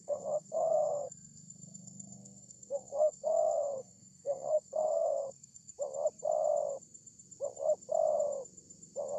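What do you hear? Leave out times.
Spotted dove cooing.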